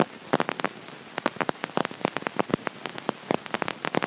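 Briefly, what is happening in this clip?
Continuous dense crackling: irregular clicks and rustles packed closely together without pause.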